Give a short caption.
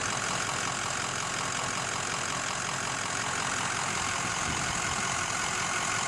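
Ford F450 Super Duty's 6.0 L Power Stroke V8 turbo-diesel idling steadily.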